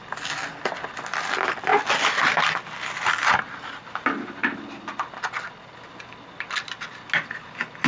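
Plastic blister packaging and its cardboard backing being pulled open and crinkled by hand, a dense crackling stretch a second or so in, then scattered light clicks and taps as the clear plastic tray is handled.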